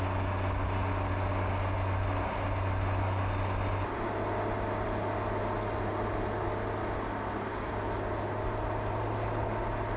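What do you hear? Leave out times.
Mercedes-AMG CLS 53's turbocharged inline-six running steadily at cruising speed, with tyre and road noise. The engine tone changes abruptly several times, as the sound jumps from one take to the next.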